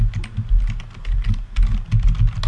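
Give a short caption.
Typing on a computer keyboard.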